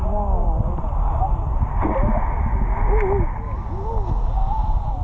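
Muffled sound recorded with the camera under water: a steady low rumble of water moving around the camera, with voices above the surface heard dully through the water, too muffled to make out words.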